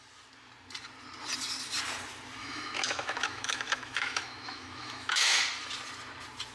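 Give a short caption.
Hex key turning the screw that seats two CO2 cartridges in a Crosman AK-47 BB gun magazine.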